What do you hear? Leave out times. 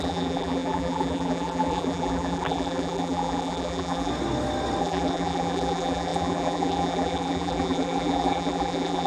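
Metre-gauge works train of yellow ballast hopper wagons rolling slowly past with a steady rumble.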